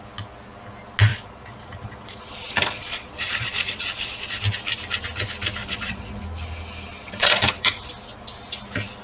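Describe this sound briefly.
Scattered sharp clicks and taps of tools and the graphics card being handled, with stretches of soft rubbing and scraping as old thermal paste is cleaned off the GPU die.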